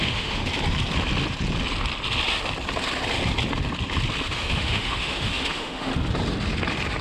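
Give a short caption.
Mountain bike descending a dry leaf-covered dirt trail at speed: steady wind rush on the action camera's microphone, mixed with the rolling noise of the tyres over leaves and dirt and short jolts from bumps in the trail.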